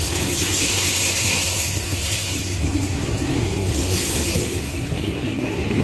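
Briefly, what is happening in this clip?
Express passenger train's coaches rolling past close by: a steady low rumble of wheels on the rails.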